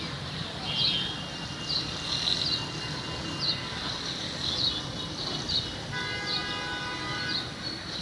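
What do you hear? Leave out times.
Steady city traffic rumble with vehicle horns.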